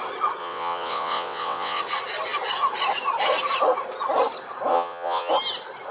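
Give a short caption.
Frogs and toads calling in a chorus: many short, irregular croaks overlapping, with rapid high chirping above them.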